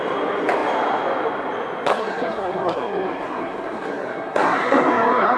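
Badminton shuttlecock struck back and forth with rackets in a rally: several sharp hits, the loudest about two seconds in, echoing in a large sports hall over a constant background of other players. From about three-quarters of the way in a louder stretch of noise rises over the hall sound.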